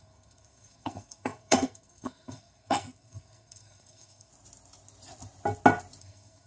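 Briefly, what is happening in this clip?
Wooden spatula stirring and scraping fried rice in a non-stick frying pan, knocking against the pan in irregular clatters.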